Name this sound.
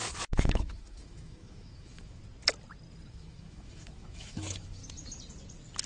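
washing fish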